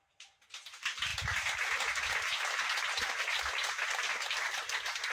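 An audience applauding, starting about half a second in and continuing as a dense, steady clatter of many hands.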